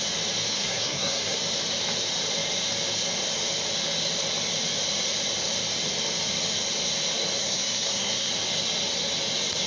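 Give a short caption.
Steady hiss from the stove and the simmering pot of jollof rice, even throughout, broken by two brief gaps.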